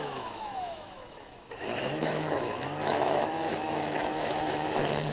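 Milwaukee M18 brushless battery string trimmer running in low mode: its electric motor winds down with a falling whine over the first second or two, then starts up again about two seconds in and runs with a steady hum as the line cuts grass.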